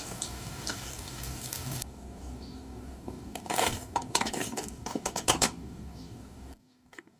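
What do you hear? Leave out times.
Battered chicken feet deep-frying in a pot of oil: a steady crackling sizzle with occasional clicks of metal tongs.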